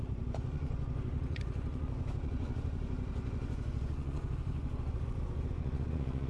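Yamaha Ténéré 700's parallel-twin engine running at low speed, with a few light clicks in the first couple of seconds; the engine note rises a little and gets louder about five seconds in.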